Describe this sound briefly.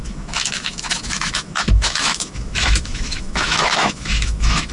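Clear plastic parts bags crinkling and rustling in the hands as they are picked up and torn open, with a few short crackles and a couple of dull thumps.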